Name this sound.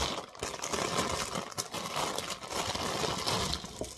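plastic bag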